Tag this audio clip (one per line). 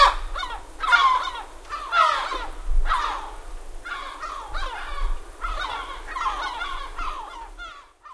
Portugal
Creative-Europe
field-recording
Port
water
seaguls
Alentejo
soundscapes
residency
Sines
seagul